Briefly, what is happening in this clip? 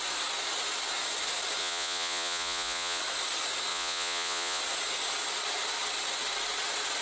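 A handheld electric motor tool running steadily at full speed.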